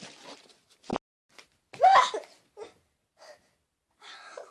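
A single thump, then a girl's short, loud vocal outburst followed by a few faint breathy sounds, as she lands on the floor.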